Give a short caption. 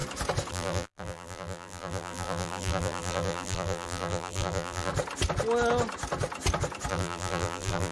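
International Harvester Type M 3 HP hit-and-miss engine running with a steady, rapid, regular mechanical clatter. Its crankcase breather is stuck.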